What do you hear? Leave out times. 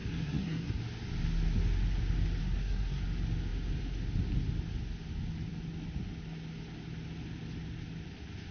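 Motor vehicles running close by in street traffic: a steady engine hum throughout.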